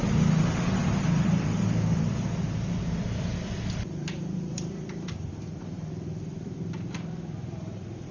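A steady low mechanical hum, like an engine running, that drops in level about three and a half seconds in. A few light metallic clicks follow as a galvanized elbow fitting and a pipe wrench are handled on a threaded water pipe.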